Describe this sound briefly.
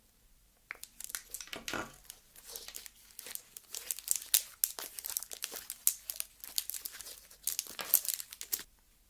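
Freshly made black magnetic putty slime, airy and still a little sticky, being kneaded and squeezed by hand, giving many small irregular crackles and sticky pops as it pulls apart.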